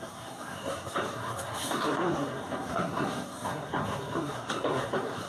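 Hand screwdriver turning fixing screws into a clothes dryer's sheet-metal frame: irregular scraping and clicking of metal on metal, loudest a little past one and a half seconds in.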